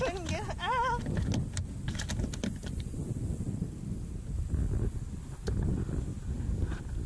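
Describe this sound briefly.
Crappie flopping on the floor of a small fishing boat.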